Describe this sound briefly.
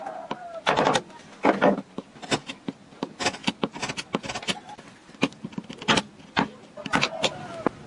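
Half-round wood-carving gouge pushed by hand into a wooden relief panel: a series of sharp, crisp cuts and cracks as chips are sliced and snap off, in short irregular clusters.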